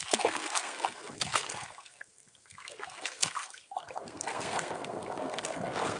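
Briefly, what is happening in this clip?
Wind rushing over the microphone with shallow lake water lapping and splashing, and a few small clicks and knocks.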